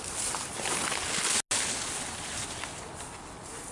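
Footsteps and rustling of garden foliage as someone walks through the plants, with scattered light crunches. There is a louder rustle about one and a half seconds in, then the sound cuts out for an instant and settles to a quieter hiss.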